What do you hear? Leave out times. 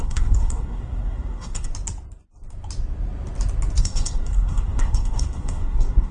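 Typing on a computer keyboard.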